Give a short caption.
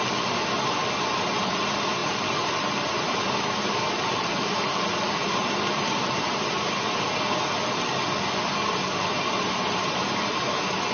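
Late-1970s Maytag A806 top-loading washer running with a large load of sheets: a steady, even machine noise with a faint hum and no clear beat.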